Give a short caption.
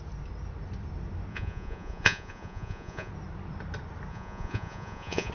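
A few small, sharp clicks and taps of a pointed metal tool against a cable modem's circuit board and heatsink.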